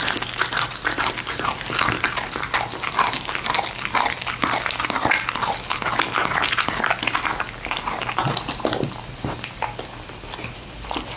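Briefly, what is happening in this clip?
A dog chewing and licking pieces of roast beef.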